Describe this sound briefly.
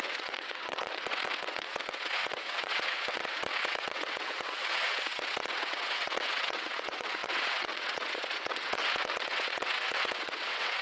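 Aerial fireworks bursting in a continuous barrage, a dense, unbroken crackling and popping of many small reports with no pause.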